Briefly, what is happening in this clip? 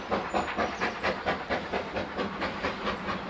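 Exhaust beats of the two-cylinder steam locomotive No. 2999 'Lady of Legend', a new-build GWR 'Saint' class 4-6-0, working a train. The chuffing is rapid and even, and it grows steadily louder as the engine approaches.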